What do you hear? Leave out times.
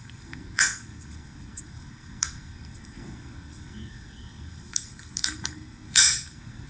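Sharp plastic clicks and snaps from a handheld hunting bird-caller's casing being handled, about seven at uneven intervals.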